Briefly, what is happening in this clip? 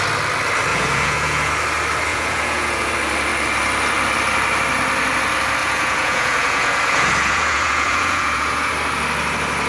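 BD65-1 crawler bulldozer's diesel engine running steadily while the dozer pushes garbage with its blade.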